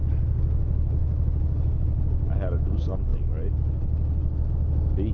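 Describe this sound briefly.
Semi-truck engine and road noise droning steadily inside the cab at highway speed. A voice comes through over it in a few short stretches.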